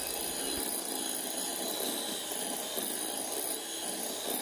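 Electric hand mixer running steadily at its lowest speed, its beaters churning thick sponge-cake batter in a glass bowl.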